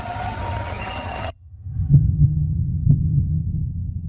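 Audience applause with whistles that cuts off abruptly about one and a half seconds in. Then an end-card sound of deep double thumps like a heartbeat, two pairs about a second apart, over a low hum.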